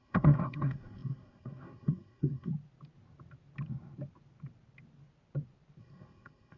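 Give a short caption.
Kayak being paddled: irregular paddle splashes and hollow knocks against the hull.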